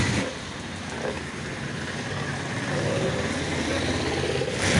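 Traffic on a rain-wet street: a motor vehicle's engine running over a steady hiss, growing gradually louder.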